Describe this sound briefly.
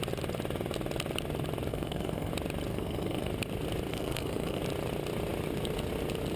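Go-kart's small petrol engine running hard on track, its note rising and falling with the throttle through the corners, under steady rushing wind noise on the onboard camera.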